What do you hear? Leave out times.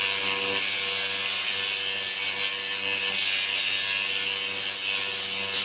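Angle grinder with a Bisazza glass-mosaic cutting blade running at full speed, grinding a curved cut through glass mosaic tiles with a steady hiss.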